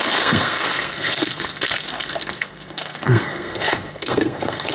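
Plastic shrink wrap being torn and peeled off a sealed trading-card hobby box: faint crinkling with a few short, sharp rips.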